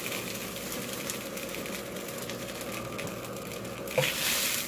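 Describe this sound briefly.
Tortillas sizzling in a little oil in a nonstick frying pan, a steady hiss.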